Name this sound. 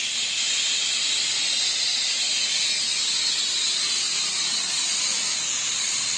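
drone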